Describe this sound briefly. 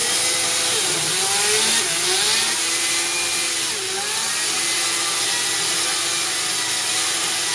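Ryobi 40-volt cordless 14-inch electric chainsaw cutting through the dry trunk of a dead peach tree. It runs continuously under load, with the motor's pitch repeatedly sagging and recovering as the chain bites into the wood, over a steady rasp of chain on wood.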